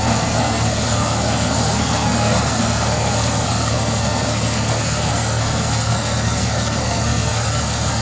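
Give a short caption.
Automatic gantry bus-wash machine running: a steady low motor hum with the hiss of water spray as its rotating brushes scrub the bus.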